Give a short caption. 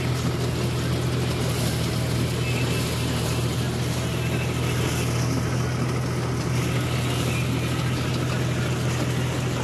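Corn harvester's engine and machinery running steadily under load while cutting dry maize stalks, a constant loud drone with a deep hum.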